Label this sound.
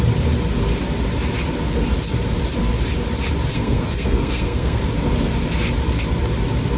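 makeup applicator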